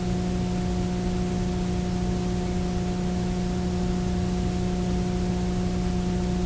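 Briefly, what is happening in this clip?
Steady hiss and a low electrical hum from a blank stretch of analogue videotape, with no programme sound.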